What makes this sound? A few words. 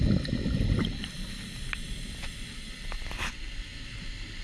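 scuba regulator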